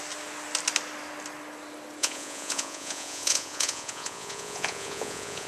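Pipe organ with a cone-valve windchest sounding one soft, steady note, then a slightly higher note about four seconds in. Scattered sharp clicks and knocks run alongside.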